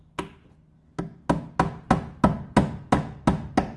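Claw hammer driving a small nail through the wooden top strip of a spice rack: two blows, a short pause, then a steady run of about three sharp blows a second that stops near the end.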